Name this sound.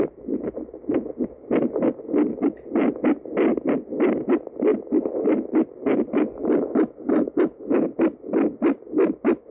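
heartbeat doppler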